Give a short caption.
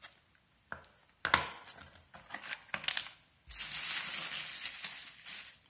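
Firework packs set down on a wooden table with a few sharp knocks.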